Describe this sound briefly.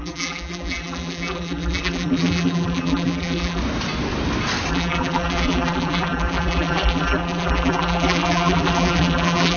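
Nathan six-chime steam whistle on steam locomotive FEC 148 sounding a chord: a long blast, a short one.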